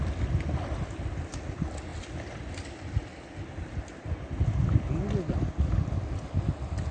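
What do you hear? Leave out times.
Wind buffeting the microphone in uneven gusts, over the steady hiss of a flowing river.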